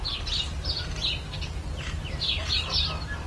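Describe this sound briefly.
Birdsong from several birds: many short chirps, trills and twitters, one after another, over a low steady rumble.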